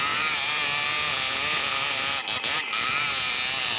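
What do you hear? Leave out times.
Two Maestro CS6500L two-stroke chainsaws running at high revs together while cutting into hard teak trunks, their engine pitch wavering as they work in the wood.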